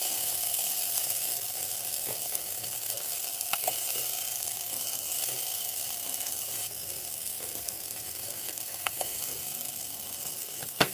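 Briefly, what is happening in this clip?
Hot oil sizzling steadily in a stainless electric kettle as spicy hot-pot base ingredients fry.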